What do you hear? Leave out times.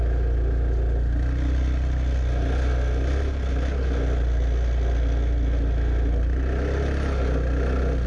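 Chinese 150 cc ATV engine running steadily under load while pulling a trailer full of firewood logs over rough ground.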